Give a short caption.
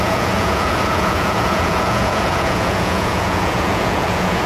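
Steady rumble and rail noise heard inside the passenger car of an MTR M-Train electric multiple unit running through a tunnel.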